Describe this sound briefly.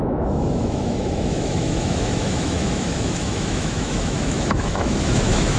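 Loud rushing whitewater of a river rapid heard from a kayak, with wind buffeting the camera microphone.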